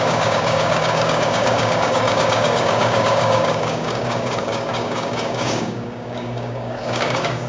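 Electric domestic sewing machine stitching a hem: a rapid, even run of needle strokes over the motor's hum, stopping about five and a half seconds in, then a short second run near the end.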